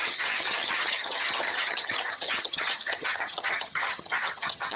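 A small crowd applauding.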